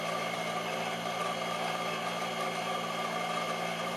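A Dyna Myte 2800 milling machine, retrofitted with a Centroid Acorn CNC control, cutting a metal block with an end mill. It makes a steady machine hum with a high, even whine over it.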